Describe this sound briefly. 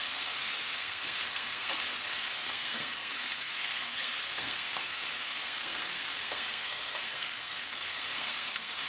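Shiitake, enoki and long green onion sizzling steadily as they stir-fry in a frying pan, turned with wooden chopsticks.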